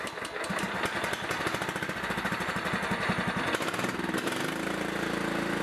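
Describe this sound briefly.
Kohler Command 15.5 hp lawn tractor engine running, its new ignition module fitted.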